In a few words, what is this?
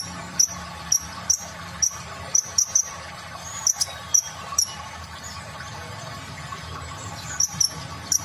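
sunbird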